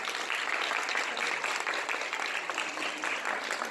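A group of people applauding, many hands clapping together.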